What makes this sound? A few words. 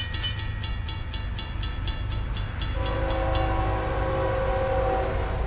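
train horn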